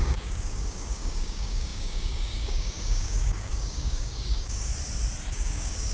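Aerosol spray-paint can hissing in stretches of varying length while spraying graffiti outlines, over a low rumble.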